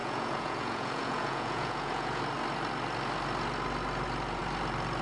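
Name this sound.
tractor engine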